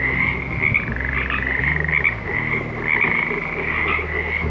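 A chorus of frogs calling continuously, many overlapping high-pitched trills blending into a steady din.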